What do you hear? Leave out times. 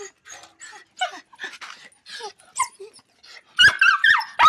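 Dog whining and yelping in repeated bursts of quick high cries.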